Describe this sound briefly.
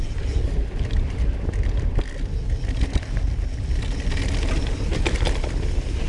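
Mountain bike riding fast down dirt singletrack: heavy wind rumble on the action-camera microphone, with frequent clicks and knocks as the bike rattles over the rough trail.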